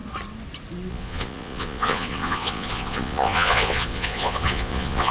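Water splashing and trickling as a plucked chicken is washed, with irregular splashes that grow busier after the first few seconds.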